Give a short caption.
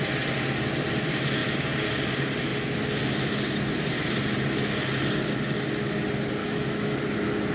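Claas Jaguar 840 forage harvester chopping maize.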